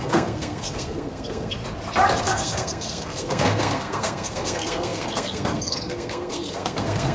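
A mixed flock of small finches, mainly European goldfinches with canaries, chirping and calling in an aviary, with the flutter of wings as some birds fly about.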